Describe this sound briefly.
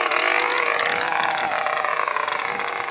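A control-line model airplane's small engine running at full throttle: a high, buzzing whine whose pitch rises and falls as the plane sweeps around the circle.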